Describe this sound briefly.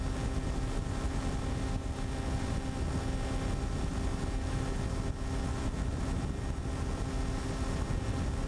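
Motor and propeller of an FPV model aircraft running steadily, picked up by the onboard camera with wind rushing over the microphone.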